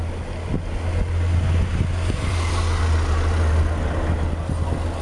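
Low, steady rumble of the lead car's engine as it drives slowly past. From about two seconds in, a large group of road bicycles rides by close up, and the hiss of their tyres rises and fades.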